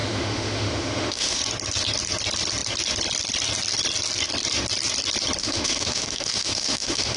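Mustard seeds and urad dal sizzling in hot oil, breaking into a dense crackle of tiny pops about a second in as the seeds start to splutter: the tempering stage of the cooking.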